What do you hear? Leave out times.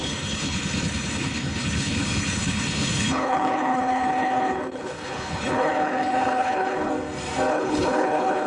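Norfolk Southern freight locomotive approaching with a low diesel rumble.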